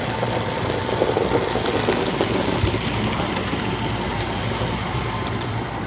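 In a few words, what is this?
model train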